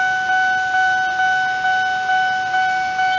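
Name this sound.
crossing bell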